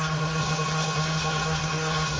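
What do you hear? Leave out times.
Banglemaster B12 CNC jewellery machine running its diamond-tool cutting cycle on a gold ring: a steady electric hum and high spindle whine.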